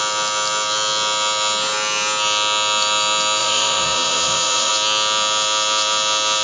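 Electric adjustable-blade hair clipper running with a steady buzz as it cuts hair short on the side and back of the head for a skin fade.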